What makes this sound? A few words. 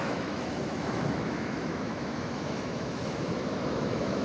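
ocean waves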